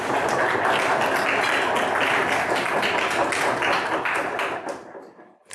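Audience applauding: a dense patter of many hands clapping that dies away about five seconds in.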